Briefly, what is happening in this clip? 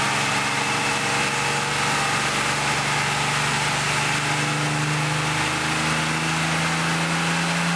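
Nissan 300ZX Z32's twin-turbo 3.0 L V6 being run on a chassis dyno.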